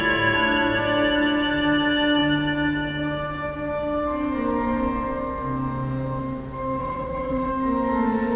03 Antonio Vivaldi_ Adagio in D mol (Arranged for organ by J.S. Bach)